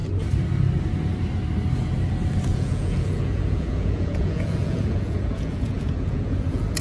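Steady low outdoor rumble with no clear source, with a quick cluster of sharp clicks about six and a half seconds in.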